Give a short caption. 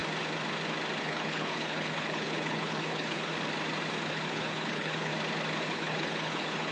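Citroën car engine idling steadily, picked up close at the front grille, its oil freshly treated with Wagner MC oil additive. The meter at the grille reads a steady 68.3 to 68.7 dB.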